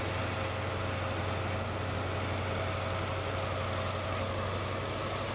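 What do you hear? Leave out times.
Class 43 HST diesel power car pulling an InterCity 125 away from the platform: a low, steady engine drone under the rumble of the Mark 3 coaches rolling past.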